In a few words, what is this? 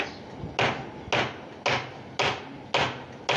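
hammer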